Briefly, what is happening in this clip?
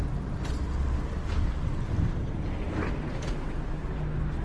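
Bicycle rolling over paving-stone blocks: a steady rumble from the tyres, with the bike rattling and a few sharp clicks.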